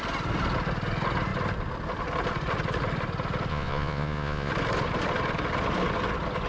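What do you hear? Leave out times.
A vehicle engine running steadily as it moves slowly along a rough dirt track.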